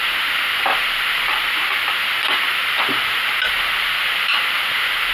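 Scattered light clicks and taps, irregular and about a dozen in all, the sharpest about three and a half seconds in, as hands handle the fabric and the parts of a domestic sewing machine that is not running, after a finished seam.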